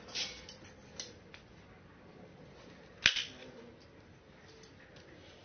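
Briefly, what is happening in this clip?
Scattered sharp clinks and taps of a kitchen knife and cucumber against a steel plate as a cucumber's ends are sliced off, about half a dozen in all.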